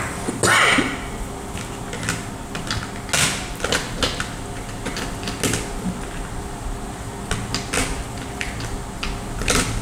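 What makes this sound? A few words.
handling noise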